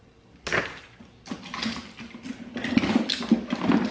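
Hair tools and their cords being handled and set down in a suitcase: irregular clacks, knocks and rustles, thickening over the last two seconds, with a low steady hum underneath.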